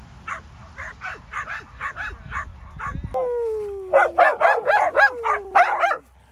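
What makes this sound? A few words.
dogs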